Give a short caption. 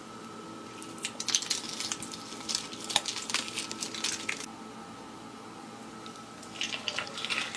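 A roast pork trotter being torn apart by hand.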